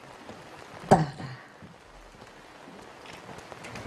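A woman speaks one final word into a microphone about a second in. Then, over a steady low hiss, scattered hand claps begin near the end as an audience starts to applaud the finished poem recitation.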